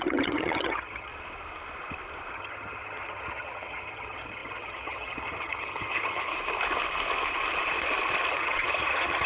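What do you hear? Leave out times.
Shallow stream water rushing and trickling over rocks right at the waterproof camera's microphone, a steady rush with scattered little ticks and splashes.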